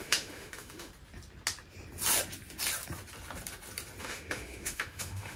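Paper envelope being opened by hand: faint paper rustling and crinkling, with a short, louder rip about two seconds in.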